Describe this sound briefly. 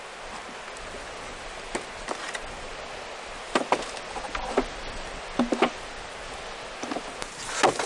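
Scattered knocks.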